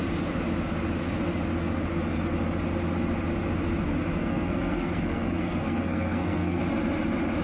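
Diesel truck engine running in a steady low drone as the truck comes up a gravel road, growing slightly louder as it approaches.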